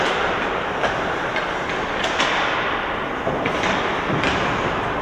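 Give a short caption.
Ice hockey game sounds in a rink: a steady scraping wash of skates on ice, broken by several sharp clacks of sticks and puck.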